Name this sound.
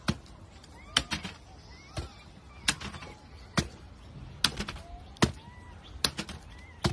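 cup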